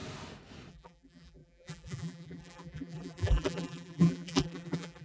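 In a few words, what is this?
rubbing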